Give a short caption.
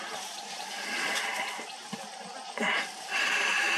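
African bush elephants feeding on grass close by: scattered snaps and crunches of grass being torn and chewed, with several short rushing noises.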